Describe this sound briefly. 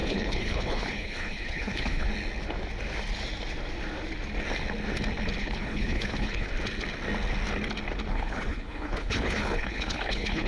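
Mountain bike riding down a dirt singletrack descent.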